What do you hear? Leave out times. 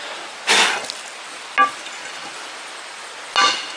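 A hand-held stone hammers a red-hot steel bar on a boulder anvil.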